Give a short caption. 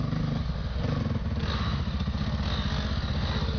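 Honda CRF450X dirt bike's single-cylinder four-stroke engine, heard from on the bike, revving up and down over and over as it climbs a rough forest trail.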